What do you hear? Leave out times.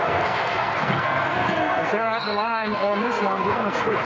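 Indoor basketball game sound: a steady wash of crowd and players' voices, the ball bouncing on the hardwood, and sneakers squeaking. A referee's whistle sounds a few times.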